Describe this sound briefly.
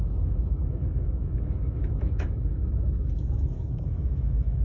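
Steady low rumble of a VIA Rail passenger car rolling along the track, heard from inside the coach.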